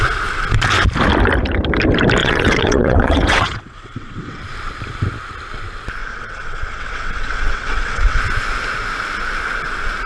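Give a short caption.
Whitewater rapids rushing steadily at high flow, heard from a kayak in the current.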